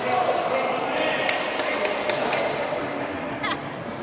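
Background voices of spectators and players in a reverberant sports hall between badminton rallies, with a few sharp taps past the middle and a short falling squeak near the end.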